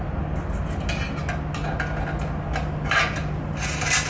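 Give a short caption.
Laser-cut sheet-metal bumper parts scraping and rubbing against the steel frame of a bench-top ventilator as they are fitted in by hand.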